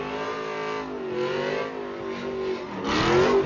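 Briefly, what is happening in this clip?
Chevrolet Silverado pickup's engine revving hard through a tire-smoking burnout and donuts, its pitch rising and falling over and over as the rear tires spin on the pavement.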